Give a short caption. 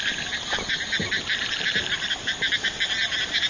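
A chorus of frogs calling in fast pulsed trills.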